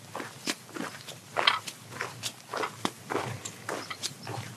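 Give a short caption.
Footsteps crunching on a sandy, gritty dirt path.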